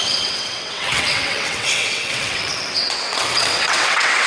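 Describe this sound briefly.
Indoor basketball play on a wooden gym floor: a ball bouncing and short, high sneaker squeaks as players cut and stop, with players' voices.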